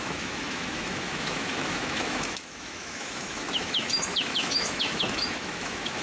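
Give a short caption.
Steady rain falling.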